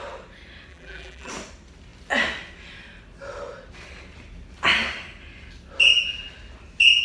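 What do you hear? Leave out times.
A person breathing hard in short puffs while holding a plank.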